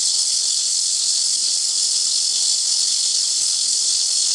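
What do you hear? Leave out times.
Black cicada (Cryptotympana atrata) singing: a loud, steady, unbroken high-pitched buzz.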